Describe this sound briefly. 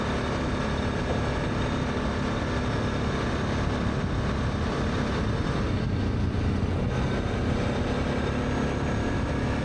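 ATV engine running steadily at road speed.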